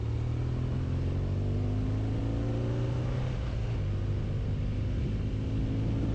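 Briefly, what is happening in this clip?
BMW adventure motorcycle engine running under way, its pitch climbing several times as the rider accelerates out of bends and dropping back as he eases off.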